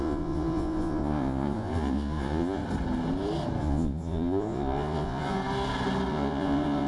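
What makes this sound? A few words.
race car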